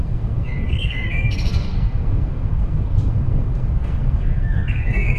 Rue Clavel, Paris, France - Paris 19th, calm courtyard
Rainy spring day, in front of the cherry blossom, MS recording with Oktava mk012 (cardio 8 adaptator + supercardioïd) from the first floor
Île-de-France, France métropolitaine, France, 5 April 2022